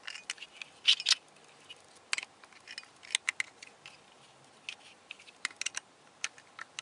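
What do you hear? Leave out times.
Small hand screwdriver driving a screw into the plastic core of a Square 2 twisty puzzle, with irregular clicks and short scratchy rasps of metal on plastic as the puzzle pieces are handled.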